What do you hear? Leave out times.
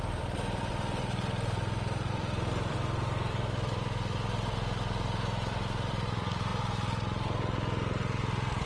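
Subaru 7.0 single-cylinder engine on a mini bike, running steadily at a fairly even pitch through a ride. The owner says the engine still has a carburetion problem and is not as fast as it should be.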